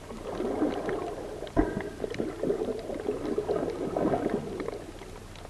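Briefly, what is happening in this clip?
Muffled water movement heard through a submerged camera: irregular gurgling surges with scattered sharp clicks and knocks.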